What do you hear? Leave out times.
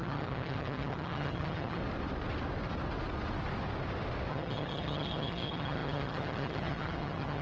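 Motorcycle riding at speed: heavy wind rush on the action camera's microphone over the engine running underneath.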